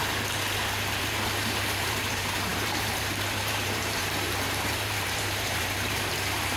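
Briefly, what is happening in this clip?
Hot-spring water pouring from a wooden spout into a tiled bath, a steady splashing and trickling.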